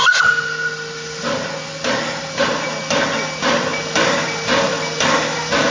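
Tk3 steam locomotive giving a short whistle toot in the first second, then starting its exhaust beats about 1.3 s in: chuffs about twice a second with hissing steam from the cylinders as it pulls away from a standstill.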